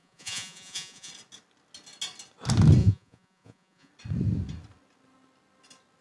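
Copper wire being twisted tight by hand around an aluminium antenna boom: short scraping and rustling of the wire, with two dull knocks, the louder about two and a half seconds in.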